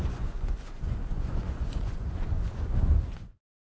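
Gale-force wind buffeting the microphone, with a gusting low rumble. It cuts off suddenly to silence about three and a half seconds in.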